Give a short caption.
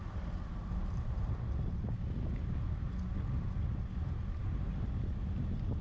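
Wind buffeting the microphone of a GoPro on a bicycle riding at about 20 km/h, a steady low rumble throughout. A car that has just overtaken pulls away.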